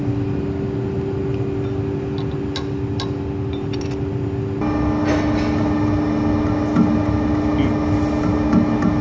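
Steady machine hum with two sharp metal clicks about two and a half seconds in, from a chuck key being worked in the lathe chuck. About four and a half seconds in, the metal lathe takes over, running louder with its chuck spinning and small irregular ticks as the cutting tool turns the metal workpiece.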